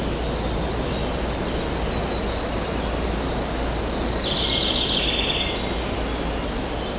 In the woods, the repetitive but pleasant call from the Common Chaffinch. It's springtime, this bird is searching a wife ;-)